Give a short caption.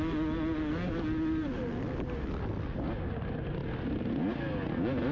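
300 cc two-stroke motocross bike being ridden hard.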